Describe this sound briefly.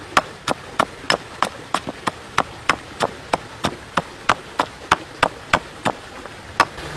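Stone pestle pounding red chilies in a stone mortar.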